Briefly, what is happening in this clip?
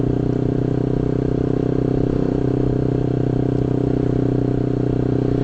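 Honda CB150R single-cylinder engine with an aftermarket titanium racing exhaust running steadily at cruising speed.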